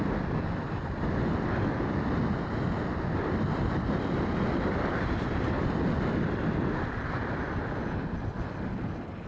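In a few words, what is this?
wind noise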